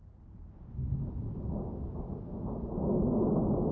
Distant Thunder 1
Deep, rolling thunder. Not very loud. Makes for good storm background noise or as part of a large explosion's reverberation.
A bit low quality and is intended to be played at a low volume. Sounds awesome played at about 8 times the speed.
Recorded with a H4n Pro (built-in mics) 16/10/2019
Edited with Audacity (v2.3.2) 21/10/2021
boom, distant, field-recording, lightning, rain, rumble, storm, thunder, thunderstorm, weather